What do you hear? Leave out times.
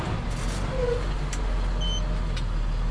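Rollback tow truck driving at highway speed, its engine running steadily under road noise inside the cab.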